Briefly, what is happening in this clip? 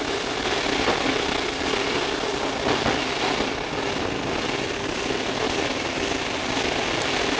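Sydney R set double-deck electric suburban train running, heard from inside the carriage: a steady rumble and hum with a few sharp clacks at irregular moments.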